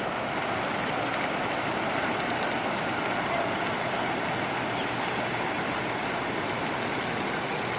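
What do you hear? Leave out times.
Steady, even hiss of rushing floodwater from streams running over their banks.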